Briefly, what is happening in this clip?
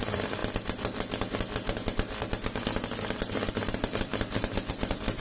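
Homemade single-cylinder two-stroke model engine of about 12 cm³ running steadily, a fast even stream of firing pulses.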